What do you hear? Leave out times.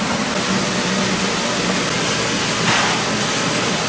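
Steady restaurant-kitchen noise: an even hiss with a low hum underneath.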